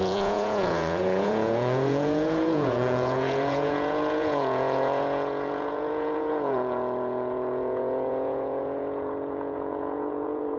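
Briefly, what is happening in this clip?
Tuned BMW M3 G80 Competition's twin-turbo inline-six.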